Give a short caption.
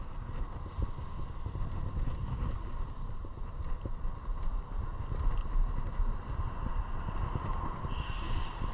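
A vehicle ride, most likely on a motorcycle: steady road and wind noise buffeting the microphone.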